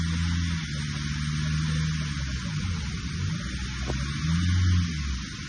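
Pickup truck engine droning under load on a muddy climb, its pitch rising and falling as the throttle changes.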